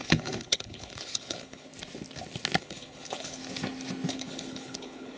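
Irregular knocks, clicks and rustles of someone getting up from an office chair and handling the camera as it is picked up and moved. A faint steady hum comes in about halfway through.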